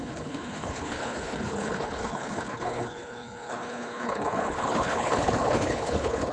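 Toy model train with a Rock Island diesel locomotive running on its track, the motor and wheels whirring louder as it draws near and passes close. Its horn sounds twice in the middle, and the sound cuts off suddenly at the end.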